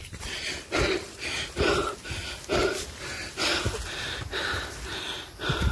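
A hiker breathing hard in rhythmic puffs, about one breath a second, winded from climbing a steep trail uphill.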